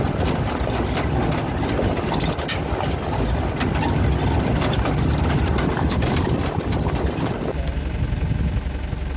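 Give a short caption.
Open-sided safari jeep running along a dirt track: engine noise with rattling and wind rush.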